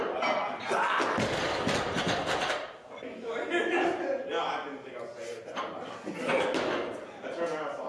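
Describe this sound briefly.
Indistinct voices in the background, with a few sharp knocks and clanks from the loaded steel barbell and its plates as the lift is made.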